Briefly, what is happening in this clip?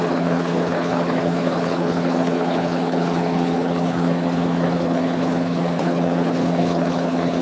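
A loud, steady machine drone, a low hum that holds the same pitch without change, like a motor running continuously.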